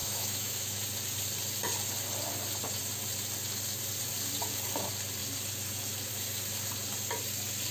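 Steel ladle stirring and lifting cooked biryani rice in an aluminium pot, with a few light clinks of the ladle against the pot, over a steady hiss.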